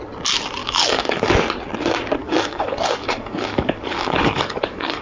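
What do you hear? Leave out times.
Close-up crunching and chewing of a deep-fried Vietnamese spring roll (chả giò).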